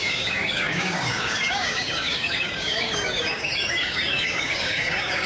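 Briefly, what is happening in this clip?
Dense chorus of many caged white-rumped shamas singing competitively at once, fast overlapping whistles and chattering phrases with no break.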